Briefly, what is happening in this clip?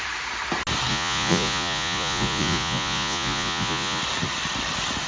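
Food sizzling in a hot wok: a steady frying hiss, with a metal ladle scraping and clinking against the pans now and then.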